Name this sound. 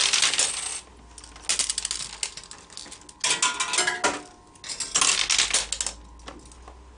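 coins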